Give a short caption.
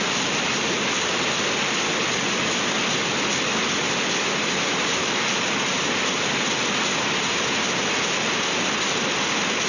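Many power looms running together in a weaving shed: a loud, dense, unbroken mechanical clatter.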